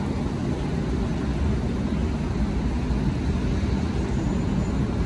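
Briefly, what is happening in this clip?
Steady low rumble and hiss of a 1973 St. Louis Car Company R44 train approaching along wet track.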